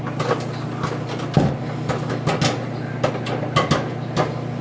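Hamilton Beach microwave oven running: a steady low hum with scattered light clicks, and one sharp knock about one and a half seconds in.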